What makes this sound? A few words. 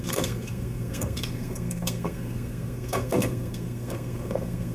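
drill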